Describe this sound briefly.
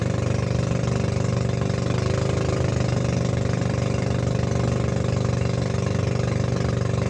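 Motorized outrigger boat's engine running at a steady speed under way, with water rushing and splashing along the hull.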